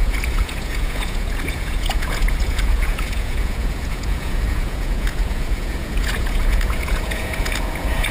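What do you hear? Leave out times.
An outboard-powered motorboat passing at planing speed without slowing.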